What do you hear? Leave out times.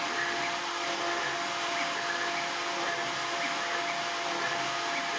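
Small hobby CNC router at work, its handheld rotary-tool spindle running at high speed with a steady whirring hiss as the bit routes a groove in a plywood board. A few steady machine tones under it grow and fade as the machine moves.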